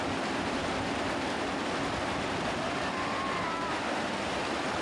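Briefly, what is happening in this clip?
Steady rushing of river water.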